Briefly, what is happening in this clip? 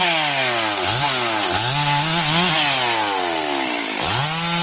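Stihl two-stroke chainsaw running steadily.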